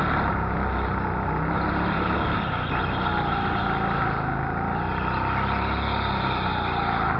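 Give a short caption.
Indoor go-kart heard from on board, running at speed, its pitch rising and falling continuously as it goes through the corners.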